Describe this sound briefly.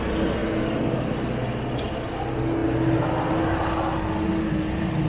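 An engine running steadily at a constant speed: a low hum with a steady higher tone above it.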